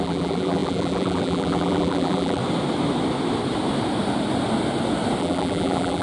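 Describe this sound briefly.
Sandan Falls, a stepped waterfall, rushing over rock ledges in a steady, loud wash of falling water.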